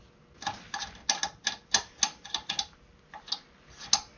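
Lug nut being spun by hand onto a wheel stud of a steel wheel: an irregular run of light metallic clicks and ticks, about three or four a second, stopping shortly before the end.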